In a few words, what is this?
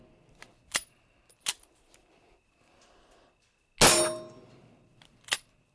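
suppressed pistol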